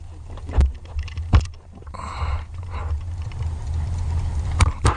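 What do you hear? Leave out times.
Irregular clicks and knocks from handling an air rifle and its scope-mounted camera.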